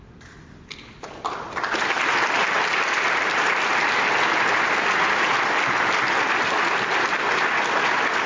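Audience applause at the end of an orchestra piece: after a brief hush, clapping breaks out about a second in and carries on steadily.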